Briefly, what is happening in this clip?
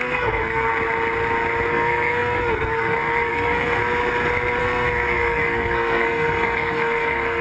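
Sport bike engine at high revs, pulling hard through the gears.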